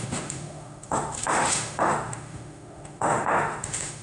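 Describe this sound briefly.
Knife blade pressed and tapped against the board along the edges of a flattened sheet of minced meat, with hand pats on the meat.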